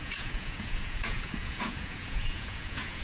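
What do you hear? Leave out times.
Insects chirring in a steady high, even drone.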